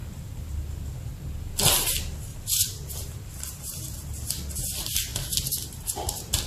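Hands pressing and smoothing a thin sheet of dough down onto parchment paper: faint, short rustles of the paper and soft brushing of palms on dough, a couple about two seconds in and a cluster toward the end.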